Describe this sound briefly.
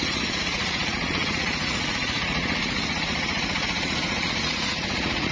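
Homemade circular sawmill running steadily as its large blade rips mahogany boards, with the sound of the blade in the wood coming and going in about three long passes.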